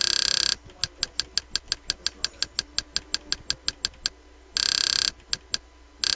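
Kodi's menu navigation click sound repeating rapidly, about six clicks a second, as the add-on list scrolls down one item per click. In three short stretches the clicks run together into a dense buzz.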